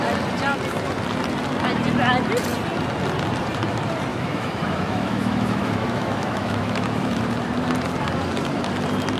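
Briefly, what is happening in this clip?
Rainy city street ambience.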